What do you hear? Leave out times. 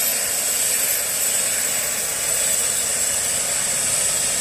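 Eurocopter EC135 helicopter starting up on the ground, its twin turbine engines spooling up: a high whine rising steadily in pitch.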